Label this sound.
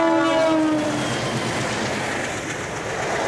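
freight train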